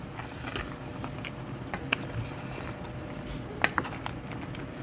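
Wooden spoon stirring thick okra soup in an enamelled cast-iron pot: scattered sharp clicks and small knocks of the spoon over a steady low hiss, the loudest a double knock about three and a half seconds in.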